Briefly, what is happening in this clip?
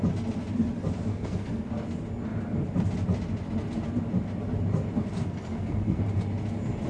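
Ganz-Mavag electric multiple unit running on the rails, heard from inside its rear cab: a steady low hum with the wheels clicking over rail joints, growing louder as the run goes on.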